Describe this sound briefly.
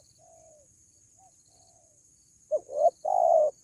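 Spotted dove cooing.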